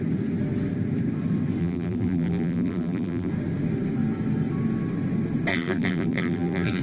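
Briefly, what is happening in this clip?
Steady low roar of a Boeing 747's jet engines and rushing airflow, heard from inside the passenger cabin as the airliner descends on approach to land.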